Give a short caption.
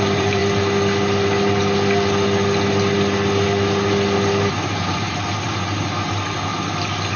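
Indesit front-loading washing machine running, with water sloshing in the drum.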